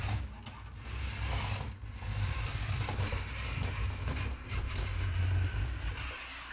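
Voice-controlled R2-D2 toy robot's electric drive motors and gears whirring steadily as it turns and rolls across the floor, with a few clicks. The motor noise stops about six seconds in.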